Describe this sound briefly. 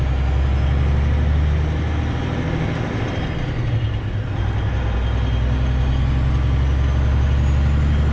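Semi truck's diesel engine running under way.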